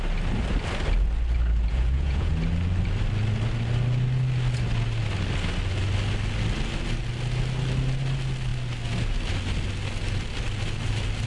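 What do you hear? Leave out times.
Heavy rain pelting a car's windshield and roof, heard from inside the moving car as a loud, steady hiss. Under it a low engine drone rises in pitch a couple of times, holds steady.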